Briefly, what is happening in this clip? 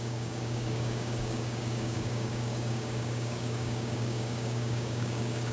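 Steady room noise: an even hiss over a constant low hum.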